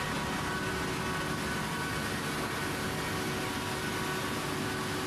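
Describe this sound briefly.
Steady hum of running workshop machinery, with several steady tones over an even noise.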